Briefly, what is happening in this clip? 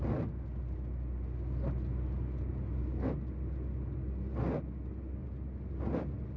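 Steady engine and road rumble heard from inside a car driving on a wet highway.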